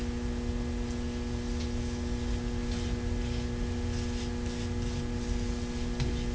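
A steady low electrical hum, with faint soft rustles from fingertips pressing net mesh into wet texture paste.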